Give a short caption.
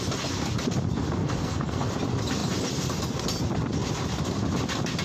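An oncoming Mumbai suburban electric local train passing close alongside on the adjacent track: a steady rush of noise with many sharp rail clicks, heard from the open doorway of a moving train with wind on the microphone.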